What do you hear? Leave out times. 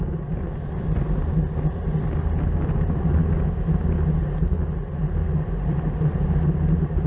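Steady wind rush and road rumble on a bicycle-mounted camera's microphone while riding at race speed, with a constant low hum and no breaks.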